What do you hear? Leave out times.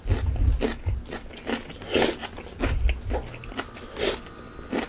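Close-up eating sounds.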